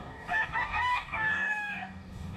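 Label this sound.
rooster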